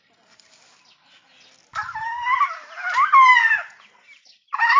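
Baby Asian elephant crying out in two long, loud, wavering calls, the first about two seconds in and the second starting near the end. The calls are its hunger cries, begging for sugarcane.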